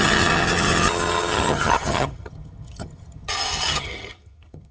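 Power tool cutting out a window opening in the bus's wall panel, running steadily with a shift in pitch partway through and stopping about two seconds in, then a short second burst. After it come light knocks and rattles as the cut-out piece is worked loose.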